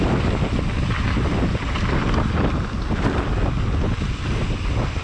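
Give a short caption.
Wind rushing over the camera microphone of a downhill mountain bike at speed, with the rumble and irregular knocks of the bike rolling over rough trail.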